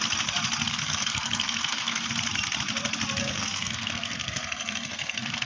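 Mahindra Arjun tractor's diesel engine running steadily with an even, fast beat as it pulls a trolley through soft sand.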